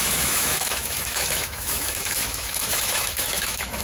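Crumpled packing paper rustling and crinkling in a cardboard box as a large porcelain figurine is worked loose and lifted out, a continuous crackle of many small clicks.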